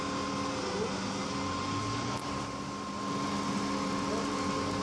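Garbage truck's engine running steadily to drive its hydraulic crane as the crane holds up an underground waste container: a steady mechanical hum with a thin, high, constant tone over it.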